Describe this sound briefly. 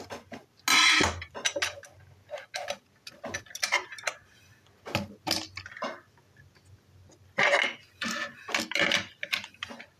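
Plastic toy train parts and a screwdriver clicking, tapping and knocking as they are handled, unscrewed and fitted together.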